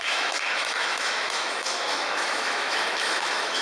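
Table tennis balls clicking: about six sharp ping-pong hits and bounces, roughly three a second, over the first two seconds, then a steady hum of a large busy hall.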